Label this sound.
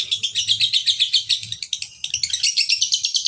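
lovebird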